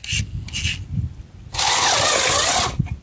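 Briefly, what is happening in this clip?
Homemade RC car's drive motor and gears whirring in bursts as the throttle is applied and released.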